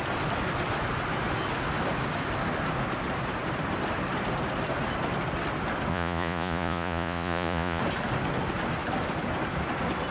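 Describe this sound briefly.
Narrow-gauge coal train hauled by a C2 steam locomotive passing.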